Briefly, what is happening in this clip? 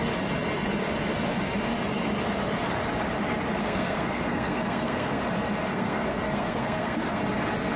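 Mobile apple press machinery running steadily while milling apples, its mill feeding crushed pulp down a chute into the press tray, with a steady mechanical hum and a couple of brief knocks.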